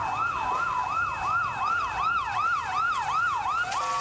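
Police vehicle siren sounding a fast yelp, its pitch sweeping up and down about two and a half times a second, then switching to a steady horn-like tone near the end.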